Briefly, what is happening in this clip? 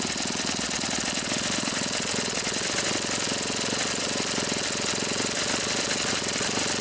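A Magnum FS91AR four-stroke glow engine driving a propeller runs at high speed on its break-in run.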